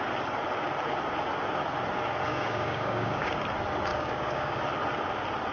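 Steady machine noise: a low engine-like hum under an even hiss, holding level throughout.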